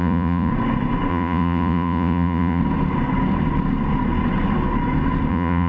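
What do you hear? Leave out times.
Mini swamp buggy's engine running steadily as it drives, its pitch rising and falling a little with the throttle.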